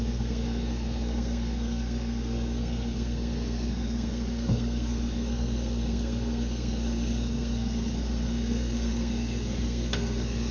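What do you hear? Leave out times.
Pieces of raw marinated chicken sizzling in hot olive oil in a pot on the stove.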